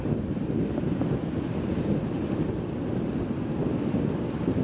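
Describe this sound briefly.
Rushing wind noise from airflow over a wing-mounted camera microphone on an Atos-S rigid-wing hang glider in flight, steady and low.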